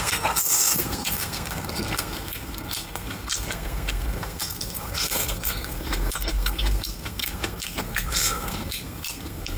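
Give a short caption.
Close-miked eating of braised pork intestines: chewing and mouth sounds, with frequent sharp clicks of chopsticks against the bowl.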